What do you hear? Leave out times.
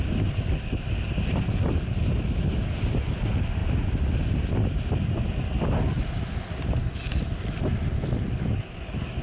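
Wind buffeting the microphone of a camera riding on a moving road bike, a steady low rumble, with tyre and road noise underneath and a few short knocks from bumps in the road.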